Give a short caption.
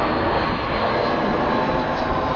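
Jet airliner passing low overhead on approach to land at the nearby runway: loud, steady jet engine noise with a faint high whine.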